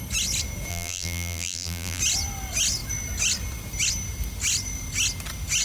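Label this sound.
bulbul chick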